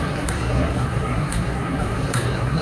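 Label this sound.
watch movement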